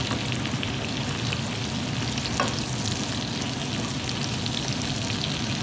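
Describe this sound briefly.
Whole shell-on shrimp sizzling in garlic butter in a frying pan, with a steady crackle of spattering fat.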